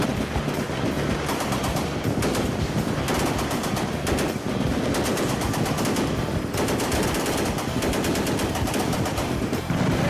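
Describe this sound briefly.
Belt-fed machine gun firing long bursts of automatic fire, nearly without pause, mixed with more gunfire from the firing line around it.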